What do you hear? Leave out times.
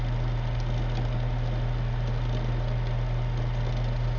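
Metal lathe running steadily while its tool cuts through a clamped stack of ultra-thin sheet laminates for washers, with a continuous fine crunching as the individual laminates break off layer by layer.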